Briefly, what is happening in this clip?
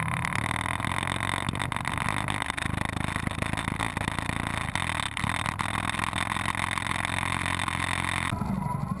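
Motorcycle engine running while riding.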